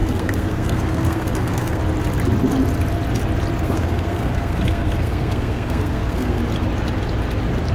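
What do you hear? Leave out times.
Water trickling steadily down a small artificial rock waterfall fountain.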